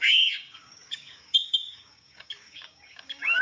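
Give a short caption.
Caged green leafbirds (cucak ijo) calling: a busy mix of sharp chirps, whistled glides and squawky notes.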